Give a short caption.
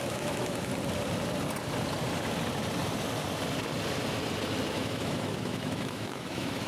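A stream of cruiser motorcycles riding past, their engines making a loud, steady, layered drone.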